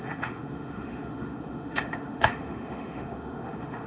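A handheld Torx screwdriver clicking against small steel screws while fastening the plate of a transmission mechatronic unit: a few light clicks and one sharp, louder click about two and a half seconds in, over a steady low hum.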